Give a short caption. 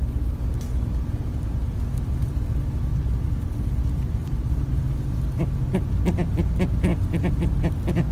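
A flock of American white ibises foraging on a lawn, giving short faint calls.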